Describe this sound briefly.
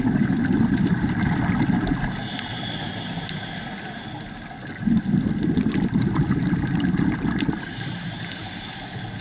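Scuba diver breathing through a regulator underwater.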